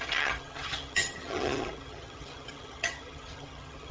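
Crockery and cutlery being handled while making tea: a short rustle, then two sharp clinks with a brief ring, about a second in and about three seconds in. A steady low hum runs underneath.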